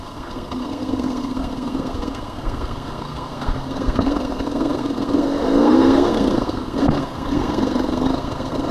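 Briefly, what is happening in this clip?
Enduro dirt bike engine running and revving up and down several times while riding, with the bike clattering and knocking over rough ground.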